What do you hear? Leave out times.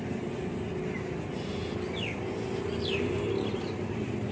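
Steady low rumble of outdoor background noise, like a running vehicle engine, with a few short bird chirps over it.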